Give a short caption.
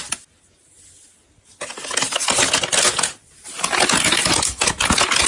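Kraft paper pouches with plastic windows rustling and crinkling as they are handled, opened and emptied of an oil-change kit, in two long stretches.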